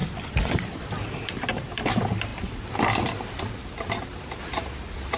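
Soft, irregular footsteps and light knocks from handling a handheld camera as a person walks through the house.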